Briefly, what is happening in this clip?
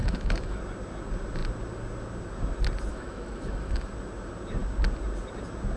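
Road and engine noise of a moving car heard from inside the cabin: a steady low rumble with scattered sharp clicks and knocks.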